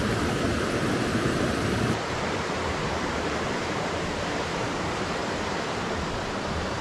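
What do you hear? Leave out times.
Steady rush of flowing river water.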